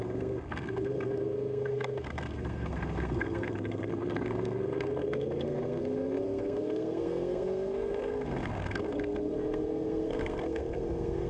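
1988 Honda VFR750F's water-cooled V4 engine pulling through the gears as the bike is ridden. Its pitch rises under acceleration and drops at each upshift, with the longest pull climbing steadily to a shift about eight seconds in.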